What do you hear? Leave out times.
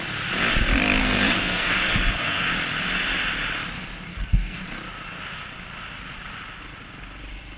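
Motocross dirt bike engine heard from the rider's helmet camera, revving up and dropping back again and again as the bike accelerates and slows around the track. Two sharp knocks stand out along the way.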